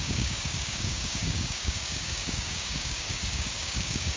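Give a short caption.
Waterfall cascading down a steep rock face: a steady hiss of falling water and spray, with a low, uneven rumble underneath.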